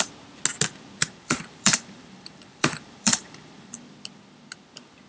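Computer keyboard keystrokes: about eight separate key clicks in the first three and a half seconds, a letter key and the Enter key pressed in turn, then a few faint ticks.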